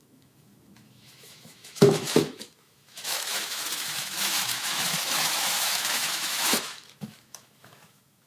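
Tissue paper rustling and crinkling for about three and a half seconds as a boot is unwrapped from it, after a short knock about two seconds in; a few faint taps near the end.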